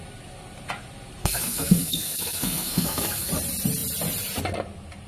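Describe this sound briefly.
Rotary aluminium-foil tray heat-sealing machine running: a steady hum.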